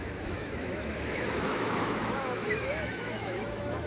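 Small waves washing onto a sandy beach, the wash swelling to a peak about halfway through and then easing.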